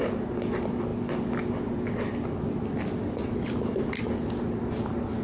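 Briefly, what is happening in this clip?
A person chewing a mouthful of nacho pasta close to the microphone.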